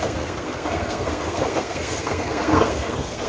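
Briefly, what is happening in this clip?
Thai long-tail boat under way, its engine running under heavy wind buffeting on the microphone and the rush of water past the hull.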